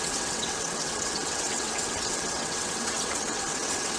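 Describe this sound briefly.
Flour-dredged chicken breast fillets frying in hot oil in a skillet: a steady sizzle with small scattered crackles.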